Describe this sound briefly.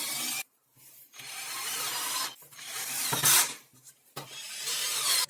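Cordless drill boring into a clamped wooden block.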